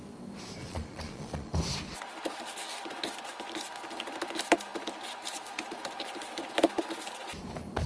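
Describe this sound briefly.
Hands pressing and folding sticky dark rye dough in a metal mixing bowl: soft, irregular pats and squishes, with a few sharper clicks.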